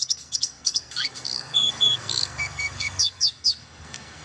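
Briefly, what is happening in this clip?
Long-tailed shrike (cendet) giving rapid, harsh chattering calls.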